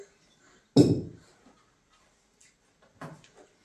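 A single loud thump at a dining table about a second in, dying away quickly, followed by a couple of faint clicks near the end.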